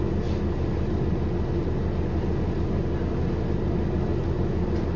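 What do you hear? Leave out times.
Scania N230UD Omnicity double-decker bus's five-cylinder diesel engine and ZF automatic gearbox running steadily under way, heard from inside the passenger saloon as a low, even drone.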